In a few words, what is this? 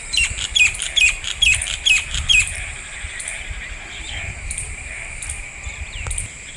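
bird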